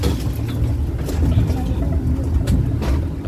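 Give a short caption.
Safari vehicle's engine running with a steady low hum. A few short knocks and rustles come from the phone being handled and moved about.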